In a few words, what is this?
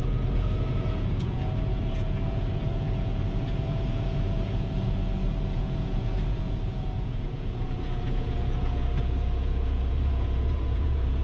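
tractor engine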